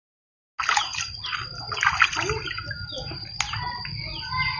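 Water splashing and trickling in a plastic basin as a pigeon is dipped and washed by hand, starting a moment in, with birds chirping around.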